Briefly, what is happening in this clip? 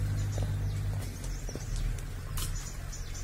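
Footsteps on a loose stony trail, scattered steps that fade as the walker moves away, over a low steady rumble.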